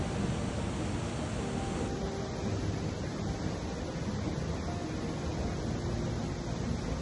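Leghvtakhevi waterfall: water falling and splashing into its rocky pool, a steady rushing noise.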